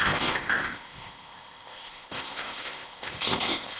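An interior door is opened, with a noisy rattle and low thud in the first second. Then come footsteps and the rustle of a cardboard box being carried in, with a few sharp knocks near the end.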